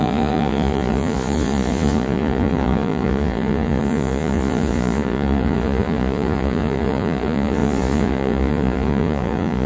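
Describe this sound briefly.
JR West electric train running along the platform, a steady rumble of wheels and running gear.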